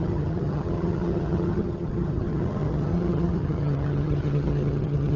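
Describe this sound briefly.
Road bicycle riding at speed: a steady noise from air rushing over the handlebar-mounted camera.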